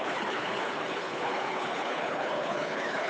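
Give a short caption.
Street ambience with a motor vehicle engine running on the road nearby.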